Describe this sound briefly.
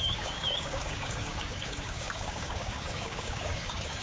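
Water trickling and running steadily.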